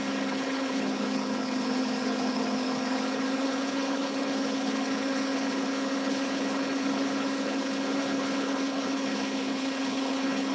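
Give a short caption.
A multirotor drone's motors and propellers humming steadily, close to the microphone, with small shifts in pitch now and then.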